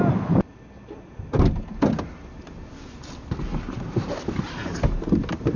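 Two sharp thumps about half a second apart, then rustling and light knocks as a person clambers over the seats inside a small hatchback car.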